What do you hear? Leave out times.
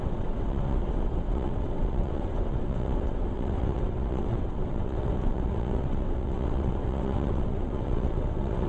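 Steady low rumble inside a car cabin while the car sits stopped with its engine idling.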